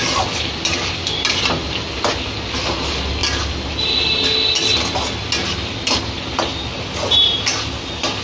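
Metal spoon stirring a thick curry masala in a metal kadai, making repeated irregular clinks and scrapes against the pan, as freshly added red chilli powder is mixed into the chicken.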